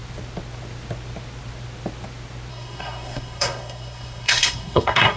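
Small metal workshop items clattering on a wooden workbench as pulled fret wire and fret-pulling nippers are put down: a few sharp clicks and rattles about three and a half to five seconds in, over a steady low hum.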